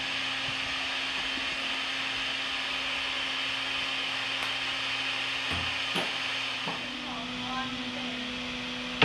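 Handheld hair dryer running steadily: a rushing blow of air over a low motor hum. A few light knocks come a little past halfway, and a single sharp knock near the end is the loudest sound.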